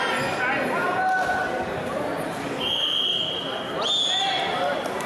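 Voices shouting in a large hall, then a long, shrill whistle blast starting about halfway through, lasting nearly three seconds. Its pitch steps up a little partway through. It is a wrestling referee's whistle stopping the action.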